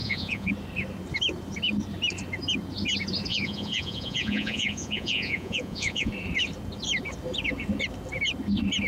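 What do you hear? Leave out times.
Eurasian blackbird nestlings begging.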